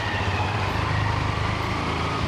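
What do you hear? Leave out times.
Motorcycle engine running close by, loud and steady, with a quick even firing beat.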